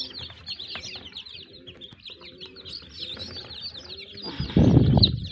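A crowd of young chicks in a brooder peeping constantly, many short high cheeps overlapping. About four and a half seconds in there is a loud low rustle lasting under a second.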